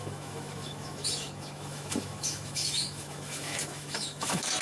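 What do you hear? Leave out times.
Rigid clear plastic roofing sheet being handled and slid into place on a metal roof frame.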